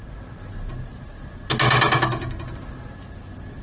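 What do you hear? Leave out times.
A metal ruler held down on a table edge.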